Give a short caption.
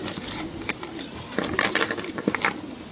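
Small polymer clay charms being handled and set down on a tabletop.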